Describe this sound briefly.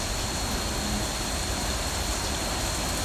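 Heavy rain falling during a thunderstorm: a steady, even hiss with a constant low rumble underneath. A faint high steady tone sits over it.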